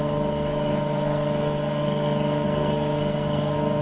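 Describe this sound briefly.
Rainman watermaker's high-pressure pump and motor running with a steady hum, while its working pressure is being let off during shutdown.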